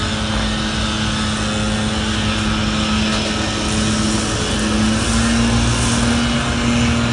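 A steady low motor hum whose pitch rises slightly about four and a half seconds in.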